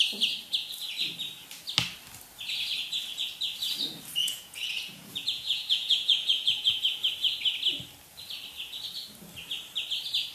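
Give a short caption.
Ducklings peeping.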